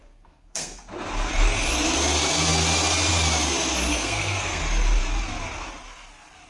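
Electric car polisher fitted with a Rupes blue coarse foam cutting pad, running compound over a car's hood paint. It clicks on just under a second in, runs loudly for about four seconds with a high motor whine that rises and then falls, and winds down near the end.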